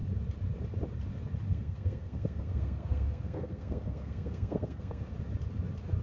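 Wind buffeting the microphone as a gusty low rumble, with a few faint short sounds above it in the middle.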